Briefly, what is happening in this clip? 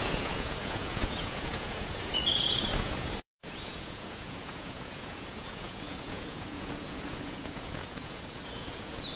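Outdoor marsh ambience: a steady hiss with short, high bird calls now and then.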